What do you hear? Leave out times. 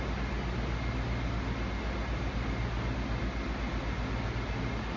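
Steady running noise inside a Washington Metro Red Line subway car on its way between stations: a low rumble and hum under an even hiss, with a faint high whine.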